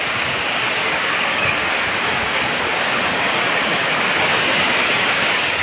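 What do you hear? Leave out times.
Ocean surf.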